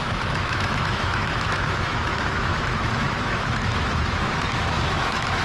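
HO-scale model train wheels rolling on metal track, a steady rushing rattle as a rake of tank wagons runs past. About four and a half seconds in, sharper clicks of wheels over rail joints join it as a red KiHa 40 series diesel railcar model passes close by.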